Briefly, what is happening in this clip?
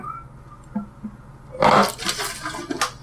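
Soda poured from a glass bottle into a plastic jug.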